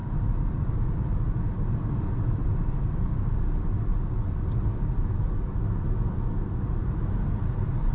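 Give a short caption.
Steady road and wind noise inside the cabin of a 2022 Peugeot e-2008 electric SUV cruising at motorway speed: a low tyre rumble with a faint steady high tone above it.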